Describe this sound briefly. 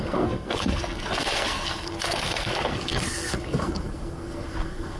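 Scattered knocks, clicks and rustling of handling on a Hobie Outback kayak while a speckled trout is brought in and landed.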